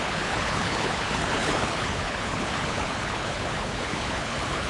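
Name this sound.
waves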